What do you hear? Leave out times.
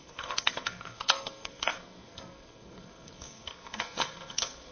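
Handling noise.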